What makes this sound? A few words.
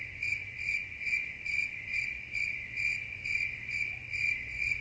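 cricket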